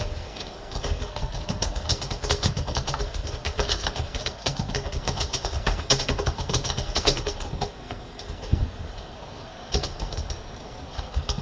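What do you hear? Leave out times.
Typing on a computer keyboard: quick runs of key clicks, broken by short pauses between words and phrases.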